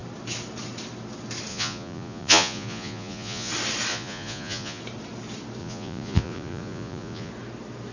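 A wooden door being opened, a loud sharp latch-and-creak sound about two seconds in, among the scattered knocks and rustles of a camera being carried by hand, with a single sharp knock near the end, over a steady low hum.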